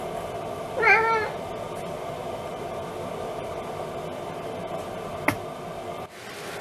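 A domestic cat gives one short meow about half a second in, over a steady background hum. A single sharp click comes a few seconds later.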